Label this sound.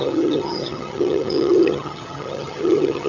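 dove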